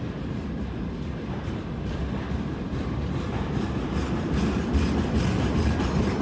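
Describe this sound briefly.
Freight train of railway tank cars rolling past, the wheels clattering over the rail joints in a steady stream of clicks.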